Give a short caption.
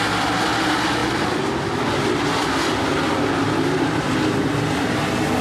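A pack of dirt-track race cars racing past, their engines running hard. The sound swells and fades in several loud waves as the field comes by.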